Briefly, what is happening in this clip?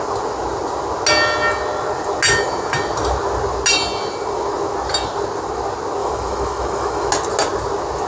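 Plastic spoon knocking against a stainless steel tiffin box while spreading paste over fish: about nine irregular sharp clinks.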